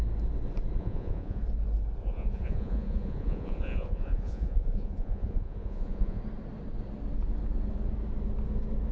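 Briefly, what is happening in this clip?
Tractor-trailer's diesel engine running as the truck drives, with steady road noise, heard from inside the cab.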